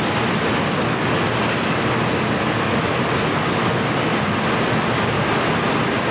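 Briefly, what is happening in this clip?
Bombardier ALP-46A electric locomotive and Multilevel coaches moving through the station.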